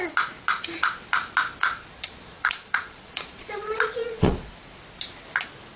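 Ratchet wrench clicking as it turns a wheel puller's screw to draw the shaft off a Jabsco raw water pump, about four clicks a second at first and then slower and more spaced out. A short burst of voice and a dull thump come a little past the middle.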